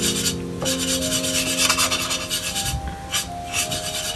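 Round watercolour brush scrubbing in the wet paint of a metal palette tin to load a curry-yellow colour, rubbing back and forth in several short strokes.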